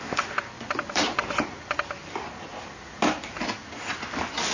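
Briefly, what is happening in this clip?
Hands working at the taped seal of a cardboard laptop box: scattered knocks, taps and scrapes on the cardboard.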